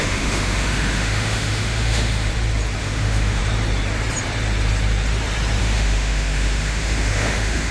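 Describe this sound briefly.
Busy street ambience: a steady rumble of road traffic with a brief vehicle horn toot.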